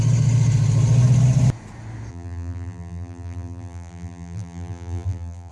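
Ferrari F12 Berlinetta's V12 idling loudly through its quad exhaust with a steady deep note, then, after an abrupt drop about two seconds in, idling more quietly and fading near the end.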